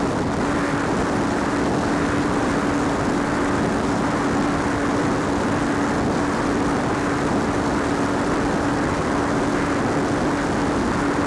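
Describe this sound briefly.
Electric motor and spinning propeller of a radio-controlled model airplane, heard from its onboard camera: a steady drone holding one constant pitch, over a loud rush of airflow noise.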